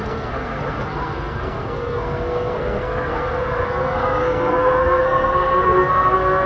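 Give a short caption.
Air-raid warning sirens sounding, several overlapping tones slowly rising in pitch and growing louder, over a steady low rumble.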